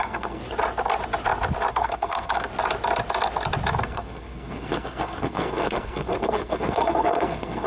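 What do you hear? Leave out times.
Irregular small clicks, taps and scrapes of pliers and brass adapter fittings being handled and worked onto the plastic housing of a hot water recirculating pump.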